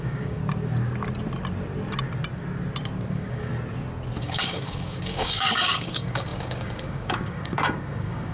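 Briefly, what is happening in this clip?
A steel ladle clinks and scrapes against a steel cooking pot as mutton curry is spooned over the rice layer.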